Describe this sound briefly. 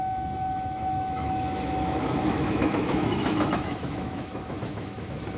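A steady, high warning tone from the level-crossing alarm over the low rumble of an approaching CC206 diesel-electric locomotive.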